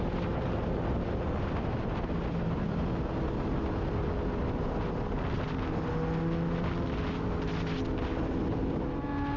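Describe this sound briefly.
2016 Yamaha FZ-09's three-cylinder engine running under way, with heavy wind noise on the microphone.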